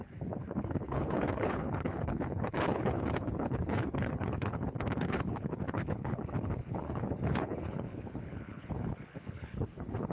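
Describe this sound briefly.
Strong, gusty wind buffeting the microphone: a loud, uneven rush that briefly drops away a few times.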